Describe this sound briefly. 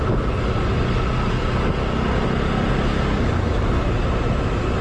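Motorcycle engine running steadily at riding speed, with wind noise on the microphone.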